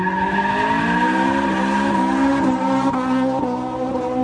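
Car spinning its tyres as it pulls away: a steady tyre squeal over an engine whose pitch climbs slowly, easing off a little near the end.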